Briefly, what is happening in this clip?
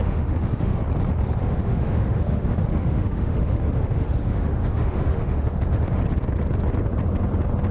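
Mercury 300XS outboard on a bass boat running steadily at high speed, mixed with heavy wind noise on the microphone and the hull rushing over the water.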